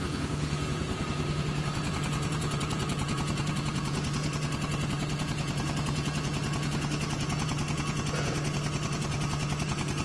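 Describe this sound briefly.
Automatic C-fold hand towel paper machine running at production speed: a steady low hum under a fast, continuous mechanical clatter.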